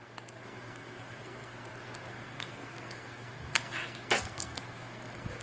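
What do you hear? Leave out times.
Irregular sharp clicks and taps of a child eating loose corn kernels from a plate, over a low steady hum.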